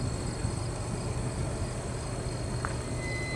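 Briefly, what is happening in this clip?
Insects trilling steadily in dry grass, a high even tone, over a low steady hum.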